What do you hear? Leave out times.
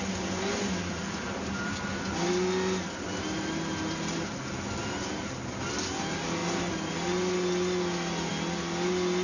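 Hillman Imp's rear-mounted four-cylinder engine heard from inside the cabin while racing on ice. It revs up in pitch under acceleration and falls back at each lift or gear change, several times over.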